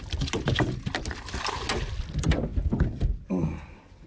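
Quick knocks and clatters on an aluminum boat as a netted trout is brought aboard, thinning out over the last second or so.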